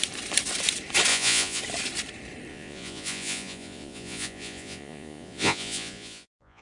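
Dogs digging in snow: paws scraping and crunching through snow and frozen ground in quick, irregular strokes, with one louder sharp crunch about five and a half seconds in. Shortly after, it cuts to a much quieter stretch with a few faint clicks.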